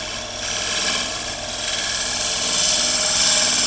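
Turning chisel cutting into a spinning wooden bowl on a lathe: a continuous cutting noise that grows louder, over the lathe's steady hum. The edge is being dulled by silica in the wood.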